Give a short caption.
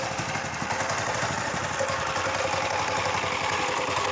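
A Lifan 6.5 hp single-cylinder four-stroke engine running steadily, running well.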